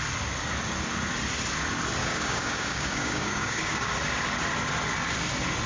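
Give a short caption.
Diesel locomotives, an EMD GR12W leading with an ALCo RSD16, approaching slowly with a grain hopper train: a steady low engine rumble that grows gradually louder.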